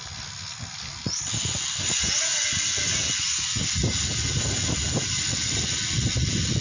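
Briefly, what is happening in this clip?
Bicycle riding on a paved road.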